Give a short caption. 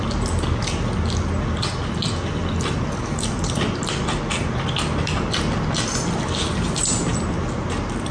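Close-up eating sounds of crispy spinach-coated chicken drumsticks: wet chewing, biting and lip smacks, heard as many scattered short clicks over a steady low background noise.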